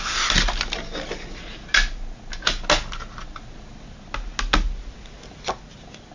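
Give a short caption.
Clear plastic CD jewel case being handled and opened: a string of sharp plastic clicks and taps.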